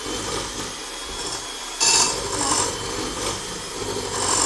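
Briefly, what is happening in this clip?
A few scattered clicks and knocks.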